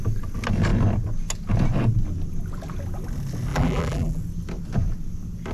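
Irregular light knocks and clicks with a few low thuds: handling noise from fishing gear and movement in a plastic kayak.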